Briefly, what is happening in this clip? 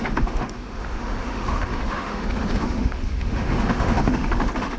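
E-bike descending a rough, rocky downhill trail: steady wind rush on the microphone over a low rumble, with constant clattering and rattling as the bike and tyres pound over rocks and ruts.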